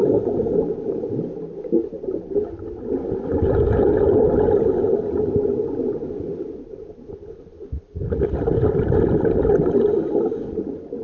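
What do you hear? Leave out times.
Scuba regulator exhalations heard underwater.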